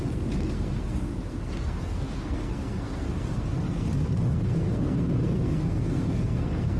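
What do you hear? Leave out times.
Outdoor ambience.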